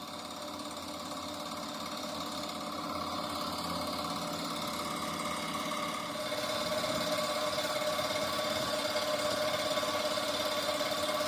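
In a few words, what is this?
machinery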